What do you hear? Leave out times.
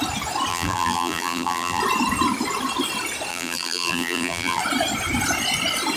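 River water rushing and gurgling over rocks in shallow rapids, fairly faint.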